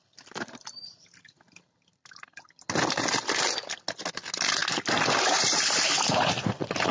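Pond water splashing and sloshing around a person wading and groping through it by hand. A few small splashes and drips at first, then a loud, continuous run of splashing from about two and a half seconds in.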